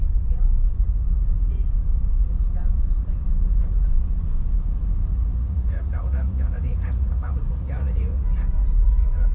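Steady low engine and road rumble heard from inside a vehicle's cabin as it moves in traffic; it starts just after a sudden cut.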